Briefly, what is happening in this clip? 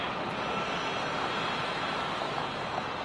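Jet engines of a Delta Boeing 757-200 running at taxi power: a steady rushing hiss with a faint high whine.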